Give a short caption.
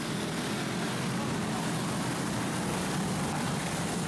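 Several racing go-kart engines running together as the pack laps the track, a steady unbroken drone.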